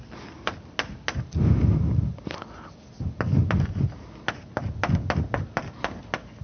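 Chalk tapping and scratching on a blackboard as a formula is written: a string of quick sharp clicks mixed with duller low knocks from the board.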